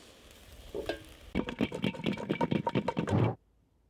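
Wooden spatula stirring and scraping grilled pork and sliced onions in an enamel pot: a knock about a second in, then a quick run of scrapes with the pot ringing, cut off suddenly near the end.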